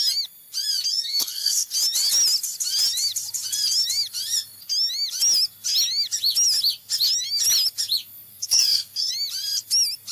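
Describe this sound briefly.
Sunbird lure calls: agitated, rapid high chirping from kolibri ninja and sogok ontong sunbirds, repeated in dense runs with short breaks.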